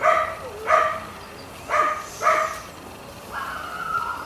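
A dog barking high and short, four times in the first two and a half seconds, then giving one longer, drawn-out higher call a little past the middle.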